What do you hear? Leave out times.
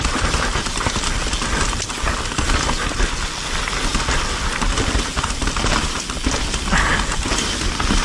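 Mountain bike descending rocky singletrack: wind buffeting the camera mic and the tyres and bike rattling over rock.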